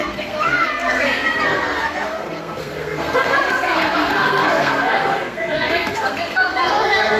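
Chatter of a group of adults and children, several voices talking over one another in a large room.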